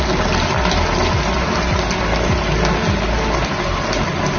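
Breadcrumb-coated cheese rolls deep-frying in hot oil in an aluminium kadai: a steady bubbling sizzle with faint scattered crackles.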